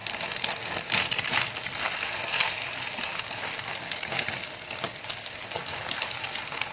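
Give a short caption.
Beaten egg frying in hot oil in a pan for a rolled omelette, with a steady sizzle full of small crackles.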